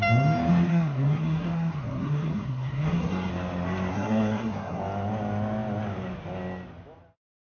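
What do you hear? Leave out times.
A rally car's engine is revving hard, its pitch swinging up and down repeatedly as the driver lifts off and accelerates through corners.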